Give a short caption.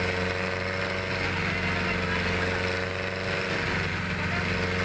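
Engine of a moving road vehicle running steadily, heard from inside the vehicle, its hum holding an even pitch over a constant haze of road noise.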